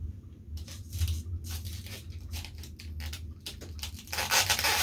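Hands handling the race setup: a run of small clicks and taps, then a louder rustling scrape from about four seconds in, over a steady low hum.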